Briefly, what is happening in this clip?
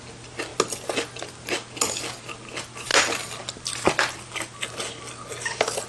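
Close-miked chewing and crunching of mouthfuls of spicy baby cuttlefish salad with fresh leaves: irregular wet crunches.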